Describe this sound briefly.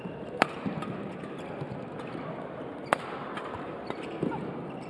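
Badminton rally.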